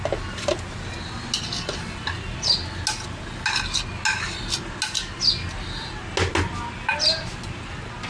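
A spoon scraping and clinking against a plate while marinated chicken mince is scooped off it into a plastic box. The sound is a string of short sharp clicks and scrapes, thickest near the end.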